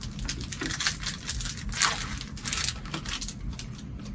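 Trading cards and foil pack wrappers being handled and flipped through: a run of light, irregular clicks, rustles and crinkles, loudest about two seconds in.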